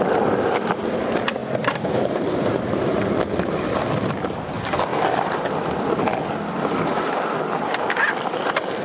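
Skateboard wheels rolling over rough concrete, a steady gritty roll broken by scattered clicks and knocks from the board, with a short cluster of them a little past the middle.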